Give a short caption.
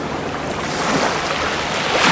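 Sea surf breaking against a shore of rock boulders.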